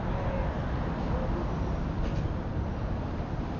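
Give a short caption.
City street ambience: a steady rumble of traffic.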